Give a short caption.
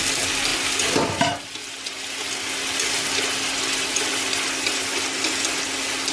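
Wheat-gluten (mì căn) strips braising in soy-based sauce in a hot pan, sizzling and bubbling as a utensil stirs them, with light clicks against the pan.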